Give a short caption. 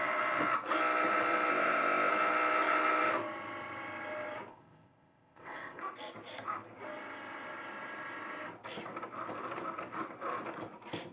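A Cricut Maker cutting machine runs its cut.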